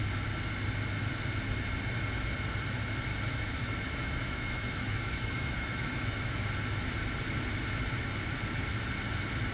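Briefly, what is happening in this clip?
Air Tractor 502's Pratt & Whitney PT6A turboprop and propeller running steadily in flight, heard from inside the cockpit: a constant drone with a high turbine whine over a low propeller hum.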